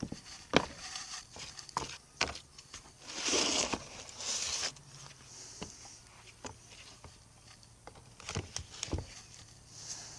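Heavy rust-covered cast iron lathe steady rest being handled and set down on a tray after a vinegar soak: scattered knocks and clunks of iron on the tray, loudest about half a second in, with a short stretch of scraping noise about three and a half seconds in.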